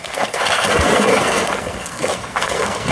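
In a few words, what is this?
dog swimming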